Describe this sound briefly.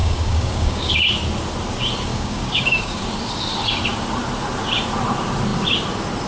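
Small songbirds chirping.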